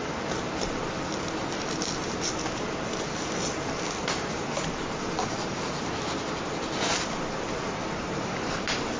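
A kitchen knife cutting asparagus spears lengthwise on a cutting board, with the spears being handled and set down: a scattering of soft clicks and taps, one louder near the end, over a steady low room hum.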